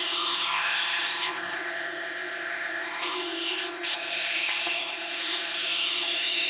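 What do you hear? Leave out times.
Handheld electric power tool with a high-speed motor running steadily with a high whine and a hiss from the cutting.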